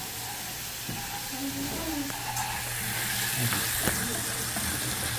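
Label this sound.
frying garlic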